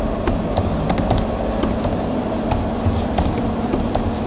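Typing on a computer keyboard: irregular, quick keystroke clicks as code is entered.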